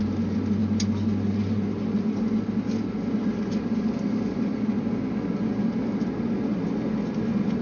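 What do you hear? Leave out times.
Steady low drone inside an Airbus A320 cabin on the ground, from the engines and air-conditioning.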